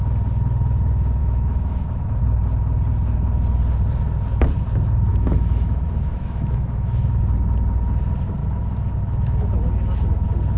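Steady low rumble of a fishing boat's engine, with wind on the microphone and a faint steady high tone. Two sharp knocks come about four and a half and five and a half seconds in.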